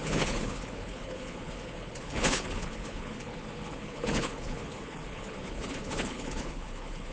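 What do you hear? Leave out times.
Truck engine and road noise heard from inside the cab as the truck slows.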